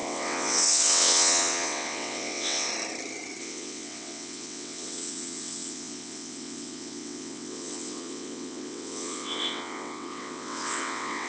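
Outdoor traffic noise: a steady rush of passing road vehicles, swelling louder about a second in and again near the end.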